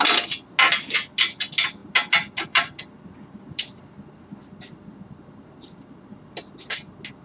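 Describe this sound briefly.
Small metal hardware clicking and tapping as M4 screws and nuts are fitted by hand into a metal printer frame.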